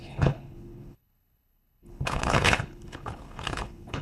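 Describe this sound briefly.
An oracle card deck being shuffled by hand: irregular bursts of rustling and slapping card noise that start and stop.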